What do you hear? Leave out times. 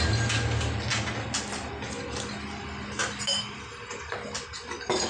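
Eating and table sounds: scattered short clicks and clinks of a drinking glass and dishes on a wooden table, mixed with mouth sounds of chewing fried spring rolls and sipping juice.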